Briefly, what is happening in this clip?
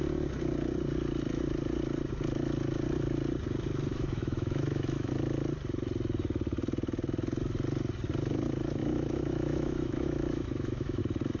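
Dirt bike engine running steadily under throttle while the bike is ridden along a dirt trail.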